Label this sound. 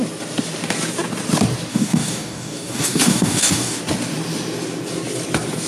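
cardboard box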